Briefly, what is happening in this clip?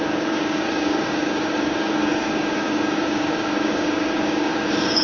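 Spindle of a Biglia B301 CNC lathe running steadily with a humming whine.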